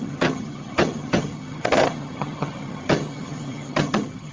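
A string of about nine loud, sharp bangs at irregular intervals, each followed by a short echoing tail, with a closer pair of bangs around two seconds in.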